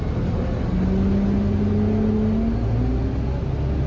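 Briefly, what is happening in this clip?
Scania N230UD OmniCity double-decker bus's five-cylinder diesel engine heard from inside the passenger saloon.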